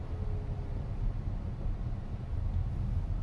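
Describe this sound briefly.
Steady road and tyre rumble inside the cabin of a moving Chrysler Pacifica minivan, swelling slightly a couple of times.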